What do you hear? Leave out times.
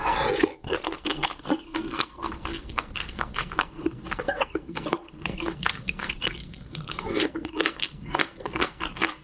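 Close-miked eating of a galbi doenjang jjigae meal: wet chewing and smacking throughout.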